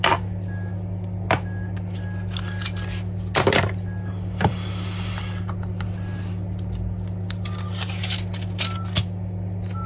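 Sharp clicks and taps of a plastic spudger and small phone parts being handled and set down during an iPhone screen repair, about seven of them, the loudest about half a second in, over a steady low electrical hum.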